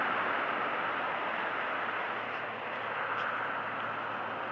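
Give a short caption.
Class 55 Deltic diesel locomotive D9009 'Alycidon' with its two Napier Deltic engines running: a steady rushing drone over a faint low hum.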